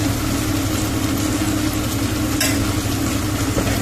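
Potato sabzi sizzling gently in a nonstick kadai on a low flame, over a steady low hum, with a single sharp click of a spoon against the pan about two and a half seconds in as stirring begins.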